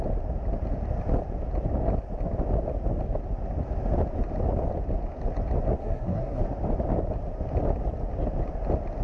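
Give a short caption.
Wind buffeting the microphone of a motorcycle carried on a flatbed tow truck at highway speed: a loud, unsteady low rumble.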